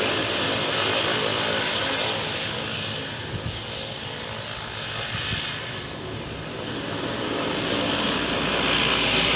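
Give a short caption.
De Havilland Canada DHC-2 Mk.III Turbo Beaver's Pratt & Whitney Canada PT6A turboprop running at taxi power: a steady high-pitched turbine whine over the propeller noise.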